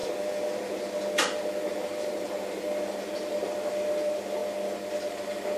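Steady mechanical hum with a faint held tone, and one sharp click about one and a half seconds in.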